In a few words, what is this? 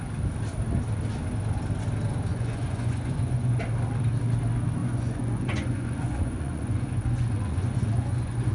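machine hum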